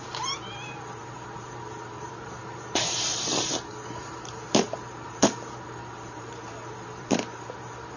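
A tabby kitten gives faint, high, rising mews, one near the start and one near the end. About two and a half seconds in there is a short breathy hiss lasting under a second, and in the middle come three sharp smacking clicks.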